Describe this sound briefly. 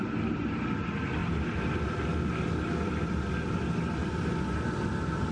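Steady, loud mechanical drone of commercial kitchen equipment, with a few steady tones running through it.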